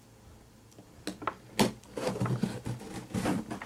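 Cardboard box being cut open with a knife: a run of scrapes, clicks and knocks on the cardboard and packing tape, starting about a second in and getting busier toward the end.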